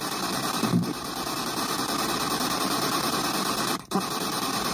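Spirit box (ghost box) radio sweeping through stations and playing through a small portable speaker: steady loud static with brief snatches of broadcast sound near the start and a short sudden dropout about three and a half seconds in.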